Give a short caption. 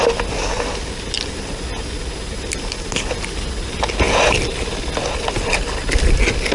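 Scattered small knocks, scrapes and a few splashes as a crappie is handled and threaded onto a rope stringer, with gear bumping on the kayak and water sloshing against it.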